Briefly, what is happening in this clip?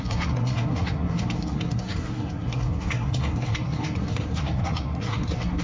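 A door knocking open as a border collie tugs the rope on its knob.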